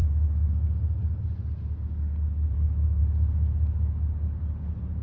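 Steady low rumble of ships' diesel engines running.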